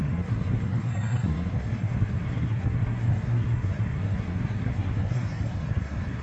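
Engines of a slow procession of cars and pickup trucks rolling past at low speed, a steady low rumble.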